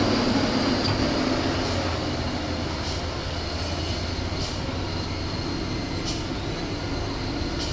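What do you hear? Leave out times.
Heavy trucks' diesel engines running slowly through a sharp bend, a steady rumble with a wavering engine note over traffic noise.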